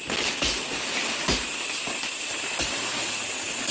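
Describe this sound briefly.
Dry leaf litter and palm fronds rustling and snapping as someone moves through forest undergrowth.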